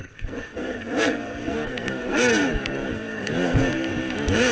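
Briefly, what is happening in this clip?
KTM 300 two-stroke dirt bike engine revving up and down over and over as the bike is ridden hard.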